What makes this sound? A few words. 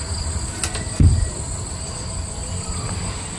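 knocking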